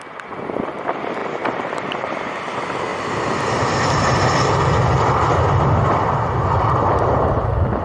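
Jet airliner taking off: the engine noise at takeoff power grows, is loudest about four and a half to five and a half seconds in as the plane lifts off, then eases a little as it climbs away, with a deep rumble under a faint high whine.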